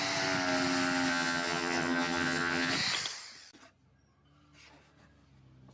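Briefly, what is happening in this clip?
Corded jigsaw cutting through a pine board.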